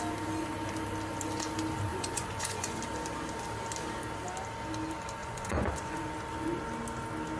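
Kitchen sounds at a non-stick pan on a portable induction cooker: a steady high whine and low hum, light ticks as chopped onion is dropped by hand onto frying egg, and one sharp knock a little before five and a half seconds in.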